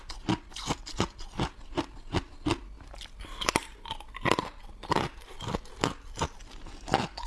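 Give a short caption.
A person biting and chewing hard ice.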